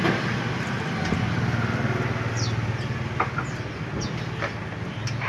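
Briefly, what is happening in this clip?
Caged songbirds giving short, high chirps now and then over a steady low engine hum.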